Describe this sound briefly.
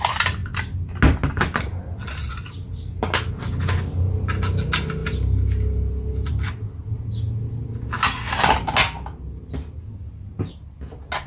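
Clicks and metallic clatter of an Einhell pneumatic nailer-stapler being handled.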